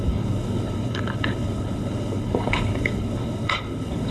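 Light handling clicks as a micro USB cable plug is worked into the port of a Pineng PN-899PD power bank, with one sharp click about three and a half seconds in, over a steady low hum.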